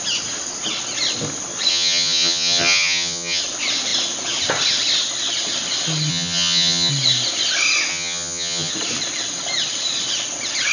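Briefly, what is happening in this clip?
Forest birdsong: many short bird chirps come and go throughout, over a steady high-pitched hiss, with a few brief low sounds.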